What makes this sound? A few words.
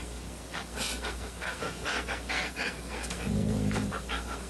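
dog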